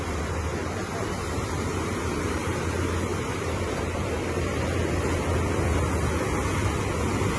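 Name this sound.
wind and waves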